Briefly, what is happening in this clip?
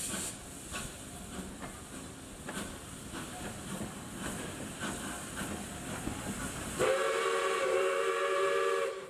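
South Australian Railways 620 class steam locomotive 621 working a passenger train: steam hissing with regular exhaust beats.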